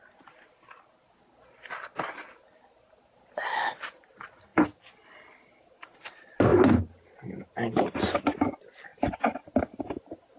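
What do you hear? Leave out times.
Handling noises as a camera is fitted into a holder and a small foam RC hovercraft is set down on a concrete floor: scattered knocks, clatters and rustles.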